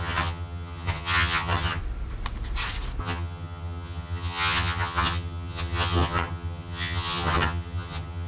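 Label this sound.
book pages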